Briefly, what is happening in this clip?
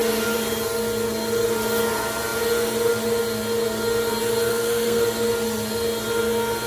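Bissell PowerForce Compact upright vacuum cleaner running steadily on carpet with a constant motor hum.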